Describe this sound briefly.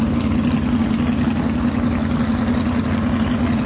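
Jet boat's big-block Ford V8 running steadily at low, near-idle speed, an even drone with no change in pace.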